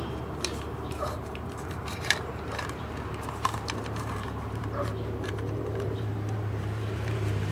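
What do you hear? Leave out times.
Hands fitting a mini juicer's motor and wiring back into its plastic housing: scattered light clicks and taps of plastic parts, over a steady low hum in the background.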